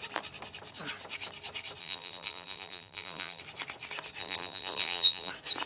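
Hand file rasping in repeated strokes against a painted steel scooter frame, stripping the paint to bare metal so a ground ring terminal can make good contact. A few short high pips sound near the end.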